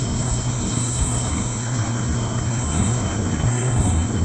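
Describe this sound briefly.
Domestic cat purring steadily, a continuous low rumble, with a steady high-pitched drone behind it.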